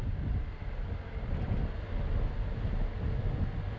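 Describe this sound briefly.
Mazda CX-9 SUV driving through deep, soft sand: the engine works under load over a heavy low rumble, its pitch rising and falling.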